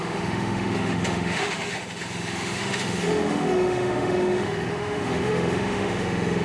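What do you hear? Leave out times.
Petrol engine of a wood chipper/shredder running hard and loud, its note sagging and picking up again a couple of times as it takes load. Brief crackles come through as branches are shredded.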